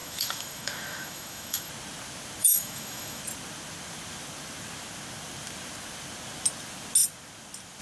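Small metal craft pieces (cogs, filigree, clock parts) clicking and clinking as they are handled and laid against a painted glass bottle: about six short, sharp clicks, the loudest about two and a half seconds in and another near the end, with a quiet stretch in between.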